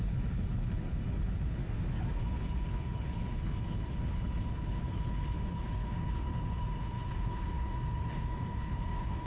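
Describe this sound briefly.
Steady low roar of a jet airliner's engines and rushing air, heard inside the cabin in flight.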